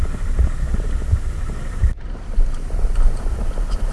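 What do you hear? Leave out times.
Steady low rumble of wind on the microphone and boat noise at sea.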